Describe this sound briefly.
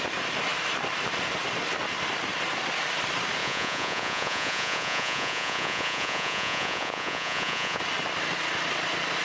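Motorcycle engine running at riding speed under a steady rush of wind and road noise on the microphone.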